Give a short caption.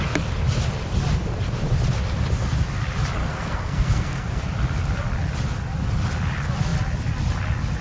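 Lava fountains along an erupting basaltic fissure: a steady deep rumble with frequent sharp pops and cracks from bursting spatter. Wind buffets the microphone.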